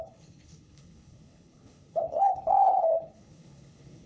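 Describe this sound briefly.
Spotted dove (derkuku) cooing, the repeated call it gives to a rival.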